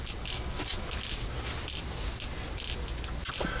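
Steel .177 BBs being loaded into the magazine of an Umarex Beretta 92 CO2 BB pistol, rolling down and dropping in with a run of small, irregular metallic clicks and rattles.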